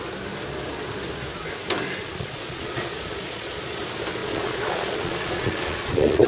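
Steady rushing noise of an open-sided tour boat moving through the water, with a single click about two seconds in. Wind starts buffeting the microphone near the end.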